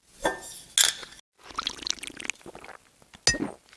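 Glass clinking: a light clink, a sharp ringing clink about a second in, a stretch of small rattling, then another sharp ringing clink near the end.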